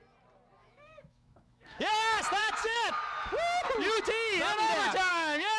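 Excited yelling and whooping close to the microphone. It breaks out suddenly about two seconds in, after a quiet spell, and continues loud: cheering as the penalty kick is scored.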